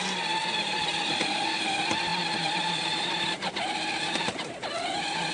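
Battery-powered ride-on toy car's electric motors and gearboxes whining steadily as it drives, set in its low-speed gear. The whine cuts out briefly twice in the second half and then winds back up.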